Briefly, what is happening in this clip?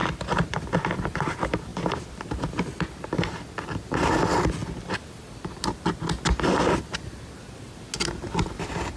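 Hands handling and working on a first-generation Apple Magic Keyboard: many scattered sharp clicks of plastic and keys, with several short stretches of scratching and scraping.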